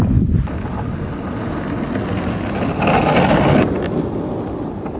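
Longboard wheels rolling over asphalt with a steady low rumble. A louder rushing noise comes about three seconds in, then it eases off.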